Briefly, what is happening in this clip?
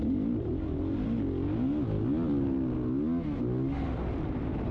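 A competition vehicle's engine running hard, its pitch rising and falling over and over as it revs and changes gear.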